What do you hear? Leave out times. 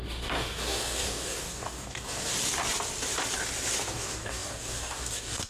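Plastic bags and plastic-wrapped merchandise rustling and crinkling as they are rummaged through and packed by hand, with many small clicks of items knocking together over a steady low rumble.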